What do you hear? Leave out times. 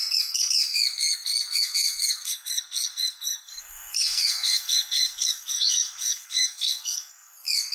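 Bull-headed shrike calling.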